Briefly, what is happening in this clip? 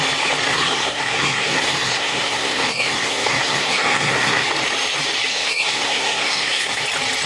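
Diesel railcar sound sped up eightfold into a high whirring whine.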